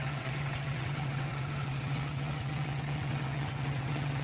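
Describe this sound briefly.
The engine of a homemade bandsaw sawmill running steadily: a low, even hum with a fast regular pulse.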